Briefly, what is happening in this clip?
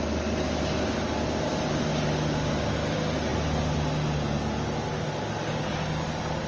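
Wood-Mizer portable band sawmill running steadily, its engine driving the band blade through a log.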